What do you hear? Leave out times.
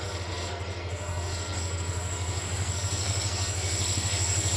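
Diesel-electric locomotive hauling a passenger train as it approaches and passes: a steady low engine drone grows louder.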